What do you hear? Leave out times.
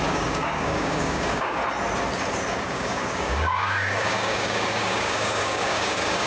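Wood-Mizer sawmill engine running steadily.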